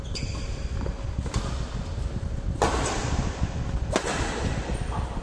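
Badminton rally: rackets striking the shuttlecock in sharp cracks a second or so apart, the two loudest about two and a half and four seconds in, each with a brief ring in the hall, over a steady low rumble.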